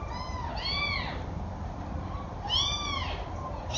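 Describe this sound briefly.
Three-and-a-half-week-old kittens mewing again and again.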